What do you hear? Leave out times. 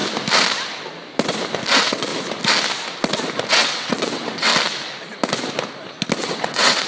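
Aerial fireworks going off in quick succession.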